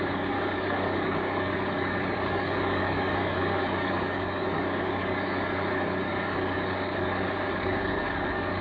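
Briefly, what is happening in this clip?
Crane engine working a clamshell bucket digging a slurry-wall trench.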